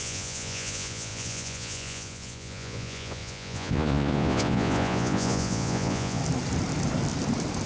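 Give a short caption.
Steady rain with thunder.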